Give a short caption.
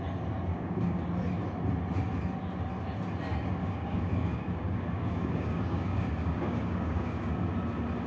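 Düwag GT6 tram's running noise heard from inside the passenger saloon: an electric traction-motor whine rises in pitch as the tram gathers speed.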